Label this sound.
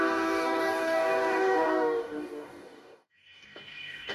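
train horn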